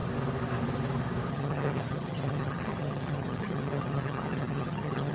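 Consul CWE13AB 13 kg top-loading washing machine agitating a heavy blanket in the wash: a steady motor hum under the churning of the load, with a few faint clicks.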